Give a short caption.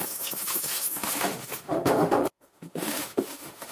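Styrofoam packing lid squeaking and scraping against a cardboard box as it is pulled out.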